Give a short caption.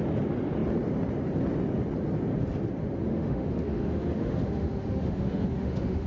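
Airbus A321 landing, heard from inside the cabin.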